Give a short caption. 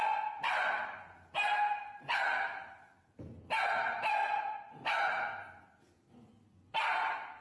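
Small fluffy dog barking, high-pitched single barks, about ten in loose groups of two or three, each dying away quickly.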